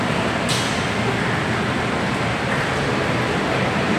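Steady background noise of a large indoor hall: an even hiss and hum with no distinct events, and one faint click about three-quarters of a second in.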